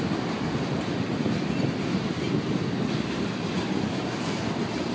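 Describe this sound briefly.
Freight cars of a slow-moving mixed freight train rolling past: a steady rumble of steel wheels on the rails, with occasional clicks over the rail joints.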